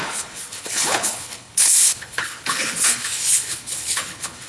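Cable cutters snipping through the parking brake cables: a sharp snap at the start and another about two seconds in, with small clicks and rattles between.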